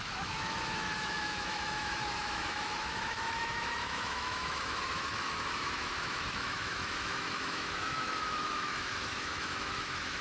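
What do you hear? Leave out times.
Kart's Honda GX270 four-stroke engine running hard on track.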